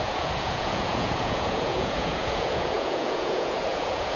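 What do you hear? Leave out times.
Shallow river water rushing steadily over a stony riffle, with gusts of wind rumbling on the microphone.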